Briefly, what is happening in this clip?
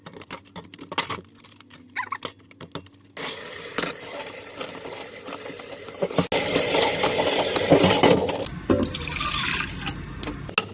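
Kitchen prep sounds in sequence. Tap water runs over crab claws in a stainless steel bowl, and a knife chops green onion on a wooden cutting board in quick, even strokes.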